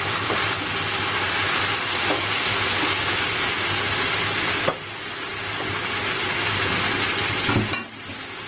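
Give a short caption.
Beef and shiitake mushrooms sizzling in a frying pan as a wooden spatula stirs them.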